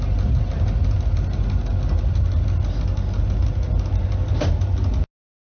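Rigi cogwheel train running, a steady low rumble heard inside the carriage, with light clicks and one sharper click or squeak near the end. The sound cuts off abruptly about five seconds in.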